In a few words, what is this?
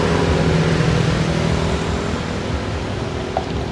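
engine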